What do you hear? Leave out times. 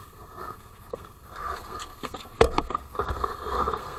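Side-by-side UTV's engine running at low speed as it crawls over rocks.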